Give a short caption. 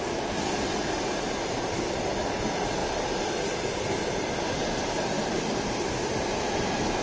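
Sleeper coaches of a long-distance passenger train rolling past at speed close by: a loud, steady rumble of wheels on the rails.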